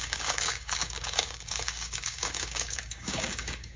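Foil wrapper of a Pokémon Evolving Skies booster pack crinkling in the hands as the pack is worked open and the cards are slid out: a rapid run of small crackles that thins out near the end.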